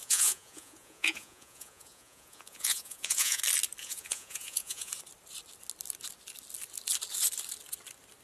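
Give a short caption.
An onion being cut with a knife on a wooden chopping board and its dry, papery skin peeled and torn off by hand.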